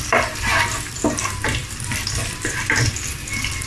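Sliced garlic sizzling in hot oil, stirred with a wooden spatula that knocks and scrapes against the pot a few times.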